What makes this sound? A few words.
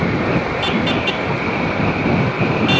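traffic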